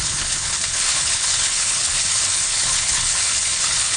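Sliced mushrooms and vegetables sizzling in a hot frying pan as they brown, a steady even hiss.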